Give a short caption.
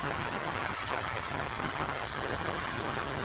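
Wind buffeting the microphone while riding through city traffic, a steady rushing rumble with road and engine noise beneath it.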